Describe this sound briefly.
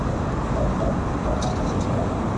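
Steady traffic noise from cars and trucks passing on a busy multi-lane road.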